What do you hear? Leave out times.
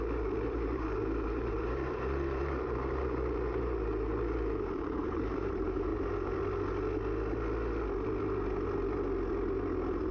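Off-road dirt bike engine running hard under way, its pitch rising and falling with the throttle.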